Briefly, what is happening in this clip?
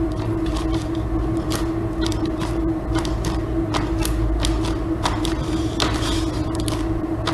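A hand pressing and rubbing wet paint onto a sheet of paper on a tabletop: irregular small clicks, taps and paper crinkles, over a steady hum.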